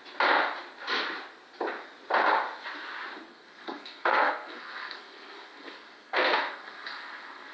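Refina skimming spatula on an extension pole sweeping across wet plaster on a ceiling, a series of scraping strokes, the strongest about every two seconds with lighter passes between. The spat is flattening the skim coat.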